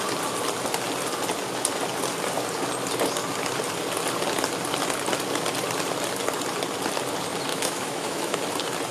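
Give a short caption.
Steady rain falling on forest foliage: a constant hiss with many single drops ticking through it.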